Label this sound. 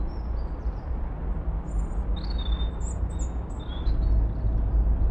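songbird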